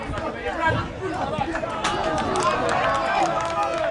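Several people on and around an amateur football pitch shouting and calling out over one another, growing louder after about a second, with a few sharp knocks among the voices.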